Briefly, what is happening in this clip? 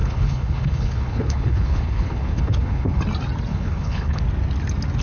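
Water trickling and sloshing in a boat's live-well tank, over a steady low rumble, with occasional short clicks and knocks.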